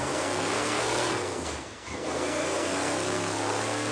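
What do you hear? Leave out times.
Super 6000 stock car's V8 engine revving on a chassis dyno.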